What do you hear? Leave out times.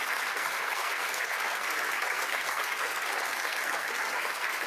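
A theatre audience applauding steadily, with the cast on stage clapping along.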